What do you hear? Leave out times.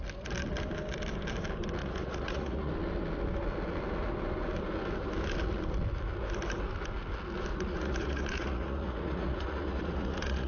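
Segway Ninebot ES4 electric scooter ridden over city pavement, its solid tyres rumbling steadily. Frequent short knocks and rattles come through as it jolts over bumps.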